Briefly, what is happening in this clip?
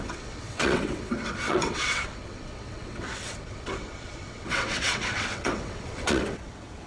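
A spatula scraping in a frying pan as hotcakes are loosened, flipped and lifted out.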